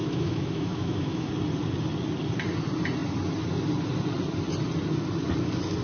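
Steady low mechanical hum of kitchen machinery, with a few faint light clicks of metal spatulas against ceramic plates in the second half.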